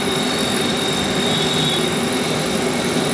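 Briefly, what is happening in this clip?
Steady roar of a commercial stove burner under a large aluminium pan of milky water that is coming to the boil.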